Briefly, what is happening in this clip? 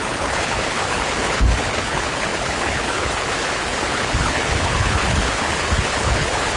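Heavy rain falling on tent and gazebo fabric, a steady hiss, with a few brief low thumps.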